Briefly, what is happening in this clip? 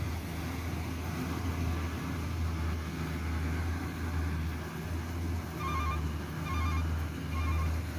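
Yanmar YH850 combine harvester running while harvesting rice: a steady low engine drone with the clatter of its threshing and cutting gear.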